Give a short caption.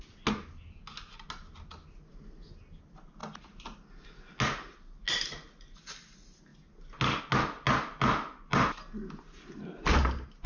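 Hand tools knocking and prying at a Honda Z50 minibike's over-tight drive chain and rear sprocket.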